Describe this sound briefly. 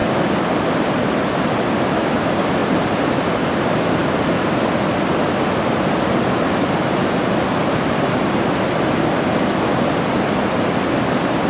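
Whitewater rapid at release flow: a loud, steady rush of water pouring over a rock ledge.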